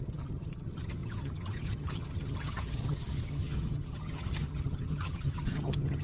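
Hands splashing and groping through shallow muddy water while feeling for fish, heaviest in the middle. A steady low wind rumble on the microphone runs underneath.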